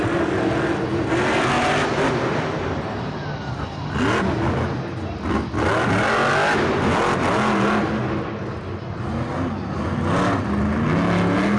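Max-D monster truck's supercharged V8 revving hard, its pitch rising and falling over and over as the throttle is worked.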